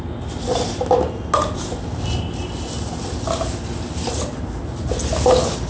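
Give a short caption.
Paper cups and sheets of paper being handled and moved about on a tabletop: scattered light taps and knocks with some rustling.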